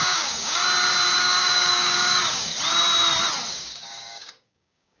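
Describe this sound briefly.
Electric drill with a twist bit boring into plywood.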